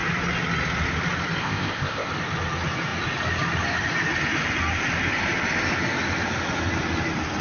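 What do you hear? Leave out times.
A line of large farm tractors driving past one after another, their diesel engines running and tyres rolling on tarmac, swelling louder as each one draws close and fading as it moves away.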